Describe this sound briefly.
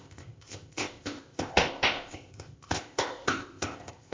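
A deck of tarot cards being shuffled by hand.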